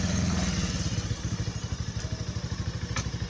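Motorcycle engine running at low revs as the bike rolls up and stops. From about a second in, its exhaust beat becomes an even pulsing throb.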